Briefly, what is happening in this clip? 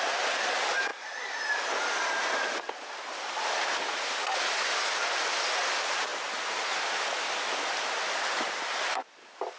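Steady surf and wind noise.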